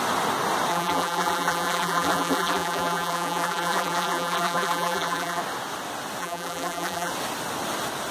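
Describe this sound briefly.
Waterfall cascading over rock slabs.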